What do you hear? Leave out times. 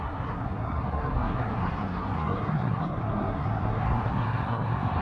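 Steady background rumble of road traffic.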